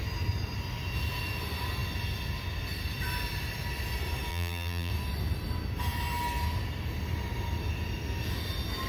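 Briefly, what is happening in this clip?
Freight train of loaded gondola cars rolling slowly over a steel girder bridge: a steady low rumble of wheels on rail with squealy, shrill wheel squeal, several high tones ringing on and off as the cars pass.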